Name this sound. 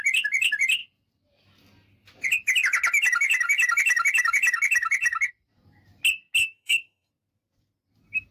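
bulbul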